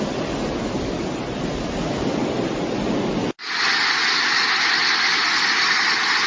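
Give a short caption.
Fast-flowing floodwater rushing in a steady, continuous noise.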